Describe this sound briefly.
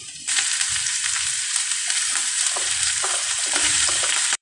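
Hot oil sizzling in a wok as vegetables are stir-fried, with a metal spatula now and then clicking and scraping against the pan.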